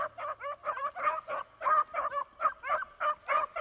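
Hunting dogs on a rabbit chase barking in a quick, steady run of short high calls, about three a second.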